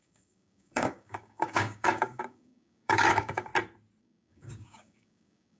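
Plastic puzzle pieces of the Jungle Cache-Cache game being handled and set down on its plastic tray: quick clicks and knocks in three short clusters about a second apart, with a faint one near the end.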